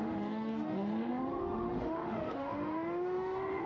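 Several car engines revving at once, their pitches climbing and falling over a second or two, with tires squealing: cars drifting.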